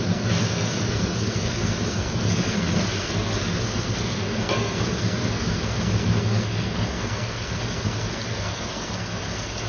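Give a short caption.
Fried chicken pieces sizzling in sauce in a wok while being stirred and turned with a silicone spatula.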